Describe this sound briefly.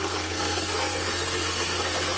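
Myford ML7 lathe running with a boring head in the spindle, its single-point cutter boring into an acetal block.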